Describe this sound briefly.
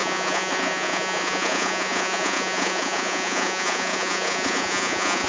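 Wood-Mizer LT40 Wide bandsaw sawmill running steadily under load, its engine and band blade sawing through a monkey puzzle log. It makes a loud, even mechanical hum with a faint regular pulse.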